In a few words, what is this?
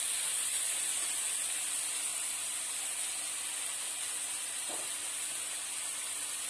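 frying food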